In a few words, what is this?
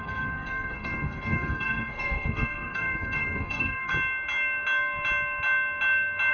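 crossing bell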